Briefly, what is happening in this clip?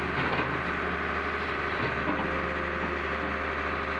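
Excavator's diesel engine running steadily, heard from inside the cab as the arm and bucket dig, with a few faint knocks along the way.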